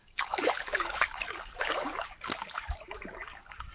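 Water splashing and sloshing in a string of irregular splashes, with short bubbling trails after each.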